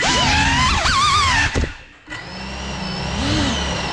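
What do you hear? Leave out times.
Small FPV drone's motors and propellers whining, the pitch wavering up and down with the throttle.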